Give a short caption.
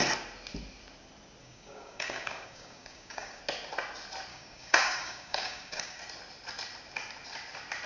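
Homemade cardboard rifle with plastic parts being handled and worked: a run of clicks, taps and rubbing of cardboard and plastic.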